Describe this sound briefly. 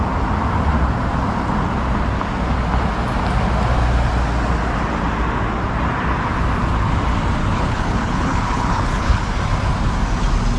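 Road traffic on a street.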